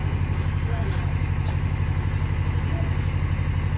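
An engine idling steadily with a low, even pulse, and faint ticks about every half second.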